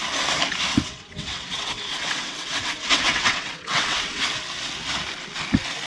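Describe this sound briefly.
A plastic bag of hemp seed being shaken and squeezed out into a plastic bucket of corn: the bag crinkles while the seeds spill onto the pile, with a few small knocks and two short pauses.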